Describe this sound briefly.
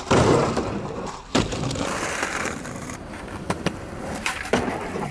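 Skateboard wheels rolling on asphalt, broken by many sharp pops and clacks of tricks and board landings.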